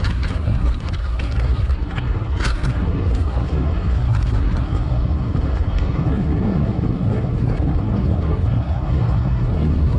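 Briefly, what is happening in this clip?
Wind buffeting the microphone in a steady low rumble while riding an electric mountain bike, with a few sharp knocks and rattles from the bike going over the ground.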